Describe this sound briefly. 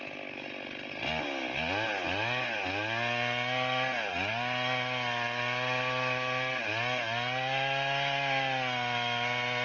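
Two-stroke chainsaw with a long bar running hard and cutting into a tree trunk.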